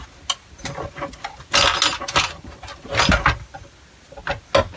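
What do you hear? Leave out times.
Irregular metal clicks, taps and knocks as a homemade steel exhaust pipe is handled and propped into place against a small scooter engine and frame. The knocks come in scattered clusters with short quiet gaps.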